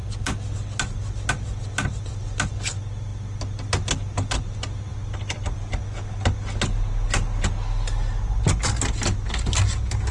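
Small screwdriver clicking against the screws of a computer's heatsink, sharp metallic clicks about two a second at first, then irregular clicks and light metal rattling as the heatsink is worked loose and lifted out.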